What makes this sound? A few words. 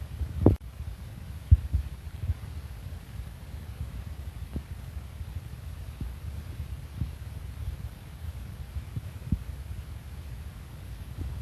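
wind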